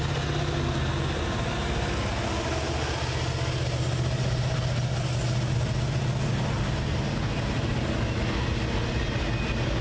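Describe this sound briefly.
Norfolk Southern freight train passing.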